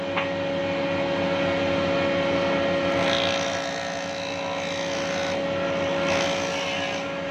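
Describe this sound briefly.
Combination woodworking machine's jointer running, its motor giving a steady hum. Under the hum, the spinning cutterhead planes a wooden board pushed across the bed, making a rasping cutting noise that swells and fades as the board passes over.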